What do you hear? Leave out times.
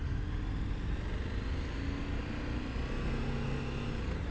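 KTM 1290 Super Adventure S's V-twin engine accelerating through the gears.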